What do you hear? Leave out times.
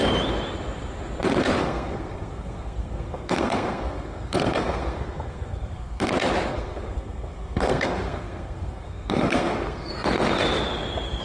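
Aerial sky-shot fireworks from a multi-shot battery bursting overhead.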